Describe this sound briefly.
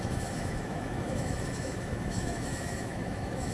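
A wheel lathe cutting a wheel, running steadily with a thin high squealing whine from the cut.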